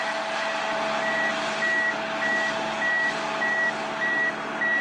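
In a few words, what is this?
bulldozer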